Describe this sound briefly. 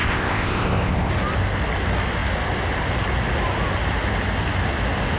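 Fountain jets splashing steadily into a shallow pool, slowly growing fainter.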